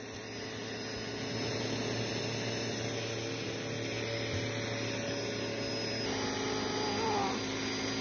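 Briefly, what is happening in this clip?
Vacuum cleaner running steadily through a hose nozzle.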